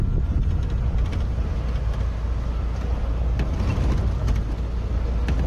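Safari jeep driving along a rough dirt track: a steady low engine and road rumble, with a few faint clicks.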